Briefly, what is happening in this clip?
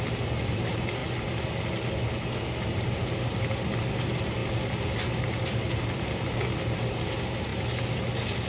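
Vegetables frying in a pan on a gas stove: a steady sizzle over a constant low hum, with a few faint clicks.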